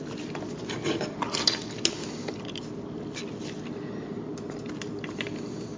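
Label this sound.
screwdriver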